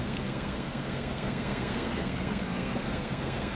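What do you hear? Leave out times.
Steady engine drone and road noise heard inside a Hyundai Universe Xpress Noble coach cruising at highway speed, with a low engine hum under the rushing tyre and wind noise.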